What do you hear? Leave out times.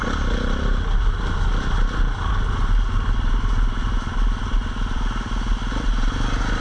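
Enduro dirt bike riding a rough forest trail, its engine rising and falling in pitch as the throttle opens and closes. Heavy wind rumble sits on the microphone.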